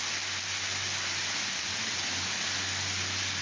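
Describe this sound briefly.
Very heavy rain pouring onto a road and pavement, a steady dense hiss, as traffic drives through the water.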